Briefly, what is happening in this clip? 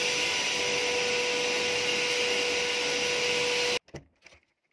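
Bagless canister vacuum cleaner running steadily with a constant motor whine over rushing air.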